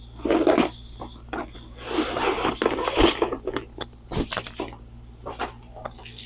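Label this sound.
handbag handling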